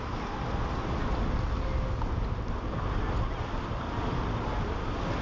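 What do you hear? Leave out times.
Steady low rumble of boat engines, with waves and wind buffeting the microphone.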